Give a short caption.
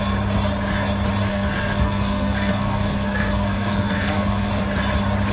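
Electric drum coffee sample roaster running steadily with a low motor and fan hum and a faint regular pulse, as the beans tumble through the late stage of the roast just before first crack.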